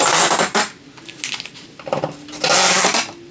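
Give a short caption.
Handling noises as an electric chain hoist is fitted into a steel wall-mounted bracket.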